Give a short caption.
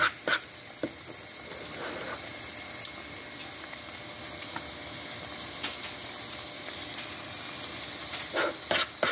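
Oliebollen dough balls deep-frying in a pot of hot oil, a steady sizzle and bubble.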